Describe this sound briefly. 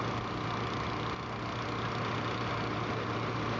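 Fire truck engine running steadily at a constant speed, a loud, even drone.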